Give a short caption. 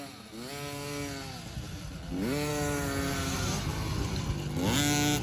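A child's mini motocross bike revving up and easing off several times as it rides through tight dirt-track corners, the engine pitch rising and falling with each throttle change.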